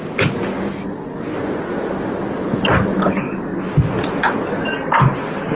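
Handling noise from a smartphone being picked up and carried: a few faint, scattered clicks and knocks over low room tone.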